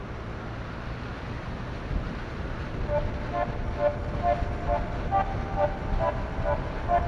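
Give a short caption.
Moped riding along at speed, its engine and the wind making a steady rush.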